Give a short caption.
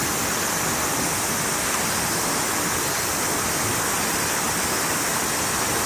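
Steady, even outdoor hiss with no distinct events.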